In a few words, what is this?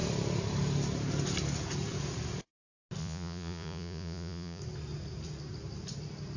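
engine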